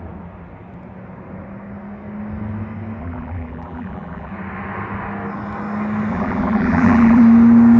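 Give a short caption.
Several cars driven hard down a long straight, engines at high revs, growing from a faint distant hum to loud close passes. Overlapping engine notes drop in pitch several times as cars go by one after another.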